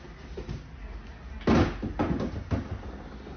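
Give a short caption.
Scattered light knocks and clicks from hookah parts and packaging being handled on a tabletop.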